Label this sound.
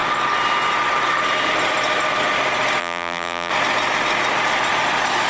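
bus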